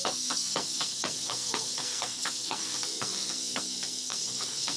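Flatbread dough slapped from hand to hand as it is stretched, in an even rhythm of about four soft slaps a second, over a steady hiss.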